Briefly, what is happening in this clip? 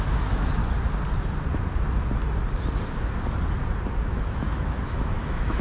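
City street traffic: a steady low rumble of passing cars and buses, with a few faint, short, high squeaks over it.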